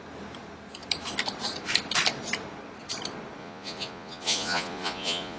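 Computer keyboard typing: a run of faint, irregular key clicks starting about half a second in.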